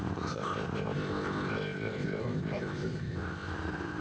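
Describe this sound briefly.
A heavily loaded dirt motorcycle's engine running at low revs as it is eased over a rocky track.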